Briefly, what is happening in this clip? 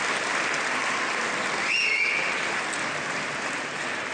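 Audience applauding.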